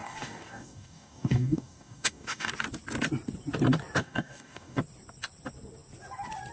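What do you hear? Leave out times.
Sharp metal clicks and a few dull knocks from handling a motorcycle exhaust muffler and a screwdriver at its mounting bracket.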